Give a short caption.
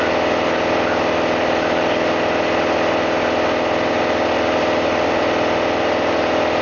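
Piper PA-28-180 Cherokee's 180 hp Lycoming four-cylinder engine and propeller running at a steady power setting in flight, heard from inside the cabin as a constant drone with no change in pitch.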